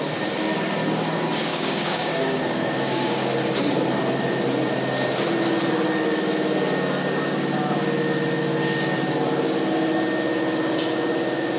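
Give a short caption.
Hankyu 5300 series electric train coming to a stop at an underground platform and standing with its doors open, with a steady machine hum and a few short bursts of hiss.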